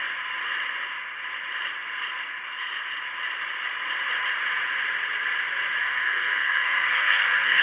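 Steady hiss of wind and road noise picked up by a small onboard camera's microphone on a moving vehicle, growing gradually louder toward the end.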